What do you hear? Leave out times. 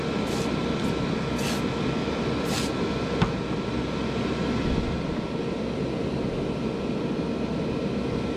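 Steady whirring of a fan or small motor with a faint constant tone, with short sharp clicks now and then.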